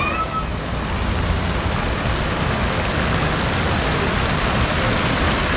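Steady rush and splash of flowing water from a fast-moving lazy river and its fountains, with a brief high-pitched cry right at the start.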